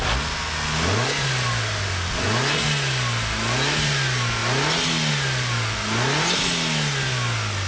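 Mitsubishi Lancer Evolution 6's turbocharged 4G63 inline-four, revved by hand at the throttle with about five rising and falling blips. Near the end it drops back to a smooth idle.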